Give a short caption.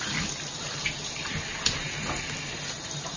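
Kitchen faucet running as a spray onto a fish being rinsed in a stainless-steel sink: a steady rush of water, with frequent small splashes and knocks as the gloved hands turn and rub the fish.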